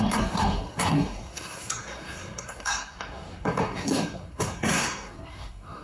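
Scattered metallic clinks and knocks of brake parts being handled as a Wilwood front caliper is taken off the rotor. The loudest knock comes about four and a half seconds in.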